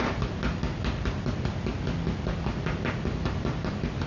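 Fingertips tapping on the side of the ribcage below the armpit, the under-arm point in EFT tapping: a soft, steady run of light taps, about five a second.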